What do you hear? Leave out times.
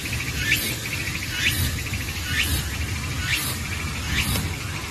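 Tsukutsukuboshi cicadas (Meimuna opalifera) singing.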